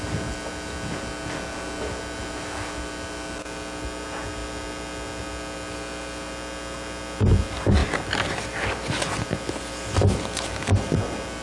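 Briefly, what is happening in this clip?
Steady electrical mains hum in the sound system.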